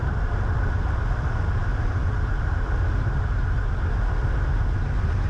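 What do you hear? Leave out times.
Steady wind rush and low rumble on an action camera's microphone from a road bike coasting fast downhill, with road noise underneath.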